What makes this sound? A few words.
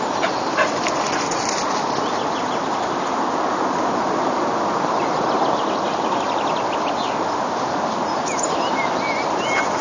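footsteps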